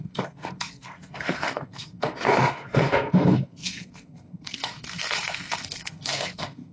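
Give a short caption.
Hockey card pack wrappers being torn open and crinkled, with cards shuffled out, in irregular bursts of tearing and rustling.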